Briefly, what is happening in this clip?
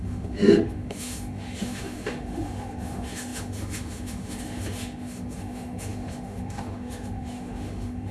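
Light clinks and knocks of a bowl and utensils on a kitchen counter while baozi are filled and shaped by hand.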